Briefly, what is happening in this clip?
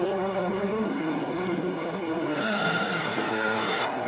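Several racing car engines revving and passing on a wet track, their notes rising and falling as they change speed.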